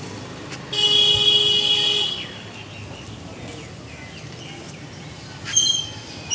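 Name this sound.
vehicle horn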